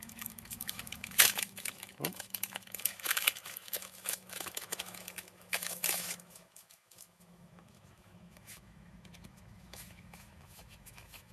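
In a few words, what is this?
foil wrapper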